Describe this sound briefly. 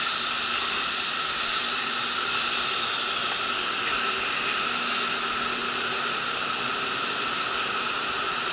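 Diesel railcar standing at the platform with its engine idling: a steady hum with a constant high whine over it.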